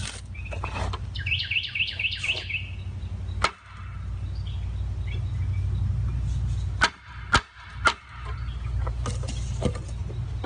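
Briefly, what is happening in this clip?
Knife being cross-batoned through a stick on a stump.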